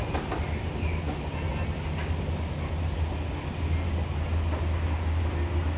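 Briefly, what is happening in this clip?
Escalator running: a steady low mechanical hum with a few light clicks from the moving steps.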